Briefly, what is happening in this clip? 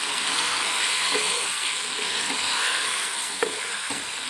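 Chicken pieces frying on high flame in a thick tomato-and-spice masala in a metal pot, sizzling steadily, with a few light scrapes and knocks of a wooden spatula stirring.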